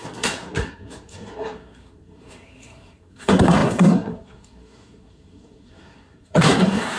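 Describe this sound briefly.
Sledgehammer blows smashing a wooden desk's drawers and frame to pieces: heavy thuds and knocks in clusters of several strikes, with short pauses between the clusters.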